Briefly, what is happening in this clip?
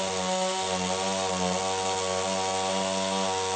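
Large two-stroke chainsaw cutting through wooden boards at high throttle.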